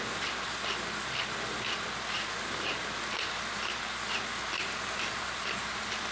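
Sliced mushrooms sizzling steadily in a hot stainless steel pan, with a pepper mill grinding black pepper over them in regular crunching twists, about two a second.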